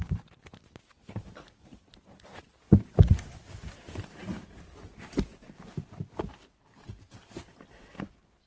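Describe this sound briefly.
Kittens scuffling and bumping about, making scattered soft thumps and scuffs.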